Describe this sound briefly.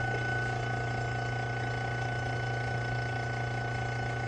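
Vacuum pump running steadily while pumping down a small vacuum chamber: a constant low hum with a few steady higher tones over it.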